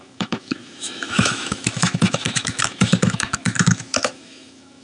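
Computer keyboard typing: a quick, uneven run of keystrokes as a password is entered at a login prompt, stopping about four seconds in.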